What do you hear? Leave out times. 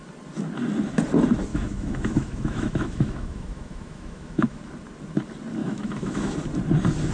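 Handling noise: a cardboard box and cloth caps rustling as they are lifted out and turned in the hands, with a few sharp clicks and taps and two longer spells of dense, rumbling rustle.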